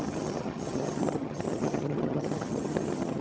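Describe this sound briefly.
Freight train rolling at speed, heard from aboard one of its cars: a steady rumble and rattle of wheels and car body, with a faint high wheel squeal coming and going as the train rounds a curve.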